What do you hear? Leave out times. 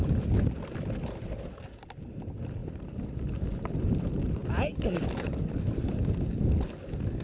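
Mountain bike descending a rough dirt trail at speed, heard from a camera on the rider: a continuous loud rumble of wind buffeting the microphone, mixed with the tyres and frame rattling over bumps and ruts.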